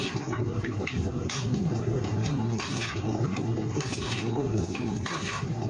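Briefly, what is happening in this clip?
A metal spoon stirring marinated pork ribs in a stainless steel bowl: steady wet stirring, with frequent clinks and scrapes of the spoon against the bowl.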